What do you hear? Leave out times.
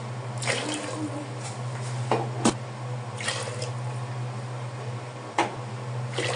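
Water poured from a cup into a pot of meat simmering in tomato sauce, in several splashing pours, over a steady low hum.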